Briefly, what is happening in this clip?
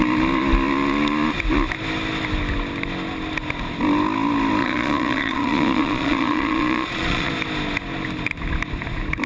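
Quad ATV engine running hard on a dirt trail, repeatedly revving up and easing off as the throttle and gears change, heard close from the machine itself.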